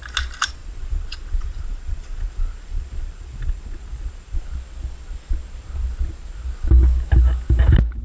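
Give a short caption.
Irregular knocks and thumps from a rifle and gear being handled close to a GoPro in its housing, over a steady low muffled rumble.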